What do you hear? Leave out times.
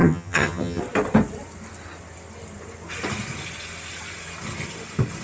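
Metal cookware and utensils clinking and knocking several times.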